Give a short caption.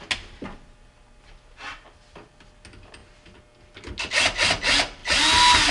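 Power driver tightening the dishwasher drain hose clamps.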